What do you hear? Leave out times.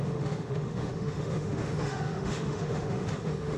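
Roller coaster train running along its steel track, a loud steady rumble of the wheels, with a few faint brief squeals.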